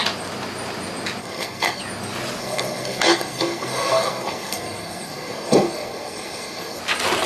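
Scattered small knocks and clicks with some rustling, the loudest a sharp click a little under three seconds in, over a faint steady hiss: people shifting on a concrete floor and handling a plastic bottle.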